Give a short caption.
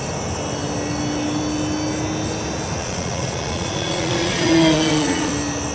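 Electric motor and propeller of an FMS Firefly RC plane flying overhead, its whine gliding up and down.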